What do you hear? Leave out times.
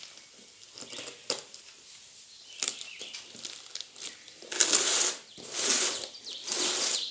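A small knife slicing and tearing the plastic packing tape on a cardboard box, in several rasping strokes.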